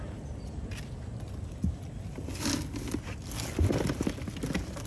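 Live snakehead and catfish slapping and splashing in shallow water in a styrofoam box, mixed with knocks of the box being handled. There are a few sharp slaps and splashes in the second half, the loudest a little before the end.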